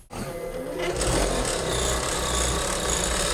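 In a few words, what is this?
stage light motor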